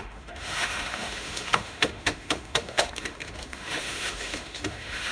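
Ice being knocked and broken off painted wooden beams by gloved hands: an irregular run of sharp cracks and taps, two or three a second, with crunching of ice between them.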